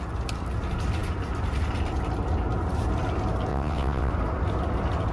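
Steady low rumble and road noise of a van on the move, heard from inside its rear load area, with a few faint clicks.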